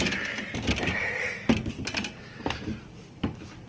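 Someone climbing a wooden attic ladder up through the hatch and stepping onto the attic floorboards: a few irregular knocks and thumps of feet and hands on wood, with rustling between them.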